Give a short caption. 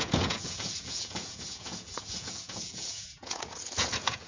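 Small clicks and metallic knocks as screws are driven by hand into a galvanized sheet-metal nesting box frame.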